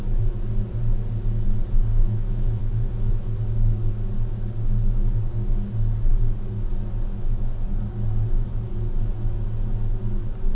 Utena, Lithuania, in the well
microphones in the (abandoned) well